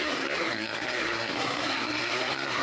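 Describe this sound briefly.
Several motocross dirt bikes' engines revving hard at once, overlapping, as the bikes climb a steep dirt hill under load. Their pitches keep rising and falling against each other.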